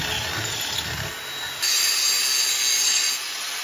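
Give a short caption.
Cordless drill boring through a stack of steel brackets clamped in a vise.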